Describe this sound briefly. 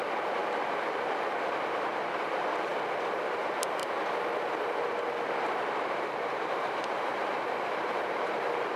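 Steady engine and road noise of a lorry cruising on a motorway, heard inside the cab, with a droning hum that fades in and out.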